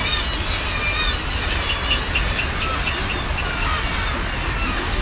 East Riding of Yorkshire, UK - Guillemots ... mostly ...
Guillemots ... mostly ... guillemots calling on the ledges of RSPB Bempton Cliffs ... bird calls from gannet ... kittiwake ... razorbill ... lavalier mics on a T bar fastened to a fishing landing net pole ... some windblast and background noise ...
24 May, ~06:00